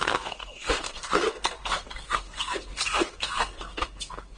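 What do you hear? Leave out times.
Ice chunks being bitten and crunched between the teeth, picked up close by a clip-on microphone. The crunches come thick and irregular throughout, with a few louder bites.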